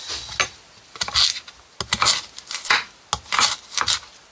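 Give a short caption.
Knife chopping sweet potato on a wooden chopping board.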